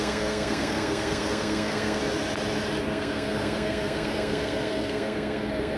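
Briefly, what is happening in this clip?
Steady mechanical hum of a running motor, one even tone with several overtones.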